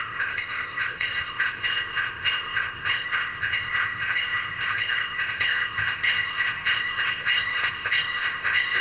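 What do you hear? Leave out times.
N scale model steam locomotive running on the layout's track, its sound decoder playing steam locomotive sounds through a tiny onboard speaker: a steady, thin, high-pitched sound with a quick pulsing rhythm.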